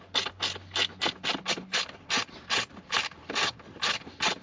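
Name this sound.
hand tool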